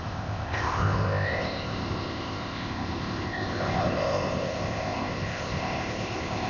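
Diesel engines of two big tractors, a John Deere and a red tractor, running hard under heavy load as they pull against each other in a tug-of-war. About half a second in, the engines rev up sharply and stay loud.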